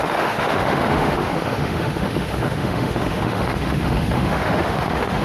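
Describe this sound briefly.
Heavy rain falling steadily on a paved lane and walls, with rainwater pouring from roof drain spouts and splashing on the wet ground.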